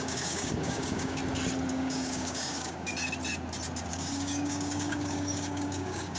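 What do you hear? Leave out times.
JCB JS220 LC tracked excavator running, its diesel engine going steadily under a slightly wavering hydraulic whine as the boom works, with scattered knocks and clanks.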